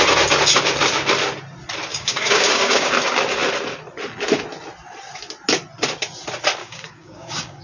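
A plastic container of dog food shaken in two bursts of rattling rustle, followed by a few sharp clicks.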